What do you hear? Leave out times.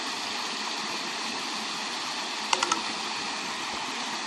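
Creek water running, a steady even rush.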